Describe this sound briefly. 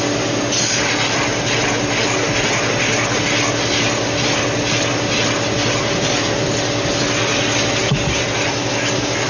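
Handheld steam cleaner hissing steam through a brush nozzle and scrubbing a cloth car seat in quick back-and-forth strokes, over a steady machine hum.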